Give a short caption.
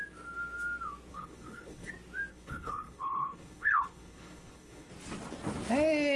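A man whistling a short tune.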